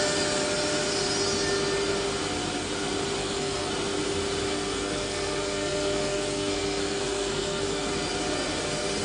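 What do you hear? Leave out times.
Four-head CNC router running, its spindle routing a wood panel: a steady, loud machine whine over constant cutting and extraction noise.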